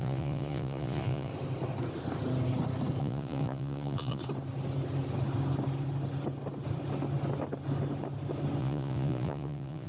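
Steady cabin noise of a vehicle cruising on a highway: an engine hum holding one pitch under a constant wash of tyre and wind noise.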